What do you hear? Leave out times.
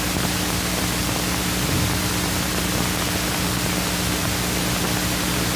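Steady hiss with a low electrical hum underneath: the background noise of an old film soundtrack, with a couple of faint ticks.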